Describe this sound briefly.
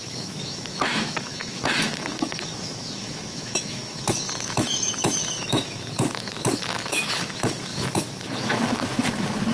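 Large knife chopping raw jackfruit on a wooden board.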